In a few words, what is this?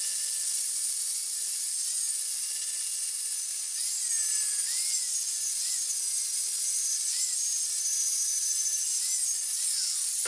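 welder and grinder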